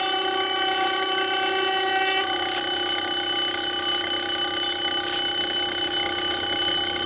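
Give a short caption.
TEP70BS diesel locomotive sounding its horn in long, steady blasts as it approaches, the tone changing a few times.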